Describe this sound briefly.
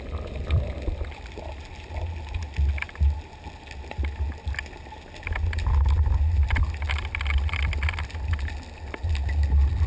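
Muffled underwater sound from a speargun-mounted camera in its housing as the gun is swum over a reef: a low rumble of water moving past the housing that swells and fades irregularly, with scattered faint clicks.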